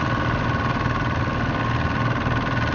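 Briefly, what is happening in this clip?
Kubota ZT155 single-cylinder diesel on a two-wheel walking tractor running steadily while pulling a trailer loaded with rice sacks through deep mud.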